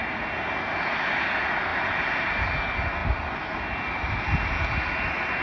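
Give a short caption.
Jet engines of a Boeing 767-300ER (Rolls-Royce RB211s) running steadily on the ground, a continuous rushing hiss with a faint high whine. Irregular low rumbles come and go several times.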